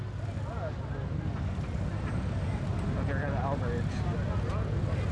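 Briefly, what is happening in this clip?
A steady low engine drone, with faint voices of people talking nearby.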